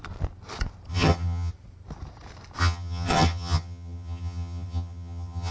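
Cardboard box and its contents handled by hand as a taped box is pulled open: scattered rustles and crinkles of cardboard and packaging, broken by short sharp knocks, the two loudest about a second and about three seconds in.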